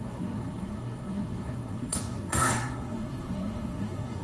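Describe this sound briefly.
Hammer striking a hand chisel to cut a rune line into a small forged pendant.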